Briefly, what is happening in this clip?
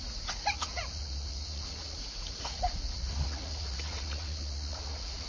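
Small waves washing on a pebble shore, with a steady low wind rumble on the microphone. A few short, faint calls sound in the distance now and then.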